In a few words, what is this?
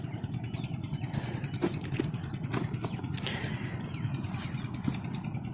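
hoe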